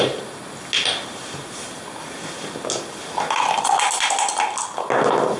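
Backgammon checkers clacking as they are moved on the board, a few single clicks, then from about three and a half seconds in dice rattling in a dice cup and tumbling onto the board.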